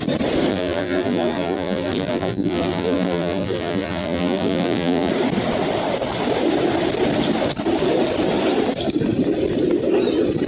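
Steady wind rumble on an outdoor nest-camera microphone, with scattered short clicks and rustles of nest straw as an adult bald eagle shifts over its eaglets.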